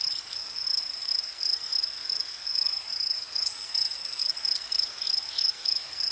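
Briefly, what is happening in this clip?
Cricket chirping.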